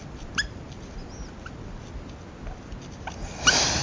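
Dry-erase marker writing on a whiteboard: faint, scattered short squeaks as the strokes are made.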